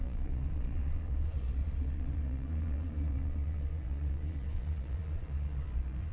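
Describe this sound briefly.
Low, fluctuating rumble of wind buffeting the camera's microphone outdoors, over a faint hiss of open-air ambience.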